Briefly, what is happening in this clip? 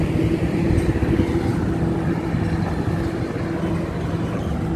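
Street traffic.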